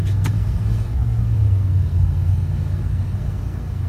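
Steady low rumble of a running engine or machine, with a few faint clicks about half a second in.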